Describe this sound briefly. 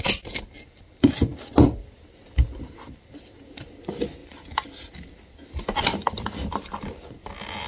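Crimp pliers working an old ear clamp on the toilet valve's plumbing fitting.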